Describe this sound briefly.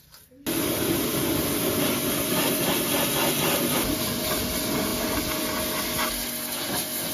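Light brush scrubbing.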